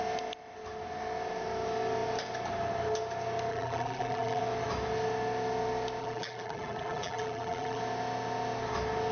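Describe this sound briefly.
Steady machinery hum made of several held tones.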